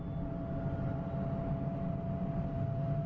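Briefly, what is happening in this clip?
Ford 6.0 Powerstroke diesel of a straight-piped F-250 running steadily under way, heard from inside the cab.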